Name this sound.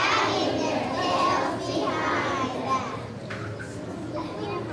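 children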